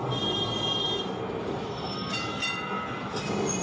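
Kolkata electric tram running, heard from inside the car: a steady rumble of steel wheels on the rails, with high-pitched wheel squeal twice and a few clanks in the second half.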